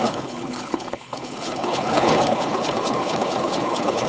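Home sewing machine stitching a zipper tape, running steadily with a rapid needle rhythm. It stops briefly about a second in, then runs again.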